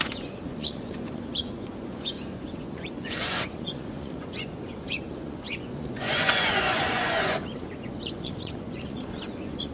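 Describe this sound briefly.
Cordless drill driving 1 5/8-inch gold decking screws through half-inch boards.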